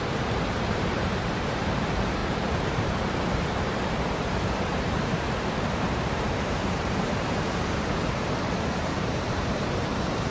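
Whitewater rapids and falls of a large river rushing with a steady, even roar.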